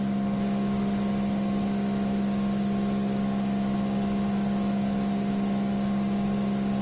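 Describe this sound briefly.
Small gas-engine stump grinder idling steadily.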